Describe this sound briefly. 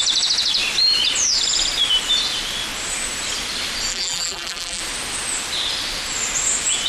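Many small birds chirping, a dense scatter of short high calls, over a faint steady hiss.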